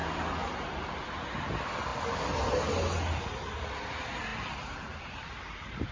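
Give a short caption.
Motorway traffic: cars, vans and trucks passing close by, a continuous rush of tyre and engine noise with a low rumble that swells as each vehicle goes past.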